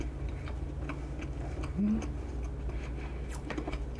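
Close-miked chewing of soft vanilla pound cake: faint, irregular wet mouth clicks, with a short hummed "mm" about one and a half seconds in, over a low steady hum.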